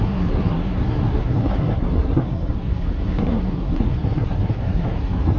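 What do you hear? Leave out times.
Wind buffeting the microphone on the open deck of a large car ferry under way, over the steady low hum of the ship's engines and the rush of water churned along the hull.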